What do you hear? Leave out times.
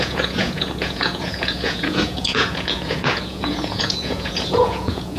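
Close-miked chewing of salad and rice, with wet mouth sounds and a few sharp clicks of metal cutlery against the plate.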